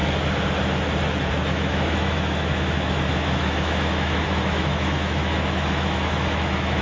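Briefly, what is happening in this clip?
John Deere 9000-series self-propelled forage harvester running under load while chopping maize: a loud, steady engine drone over the rushing hiss of the crop going through the machine.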